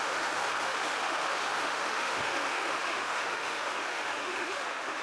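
Audience applauding steadily, easing off a little near the end.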